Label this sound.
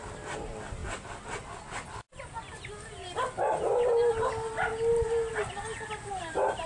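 rooster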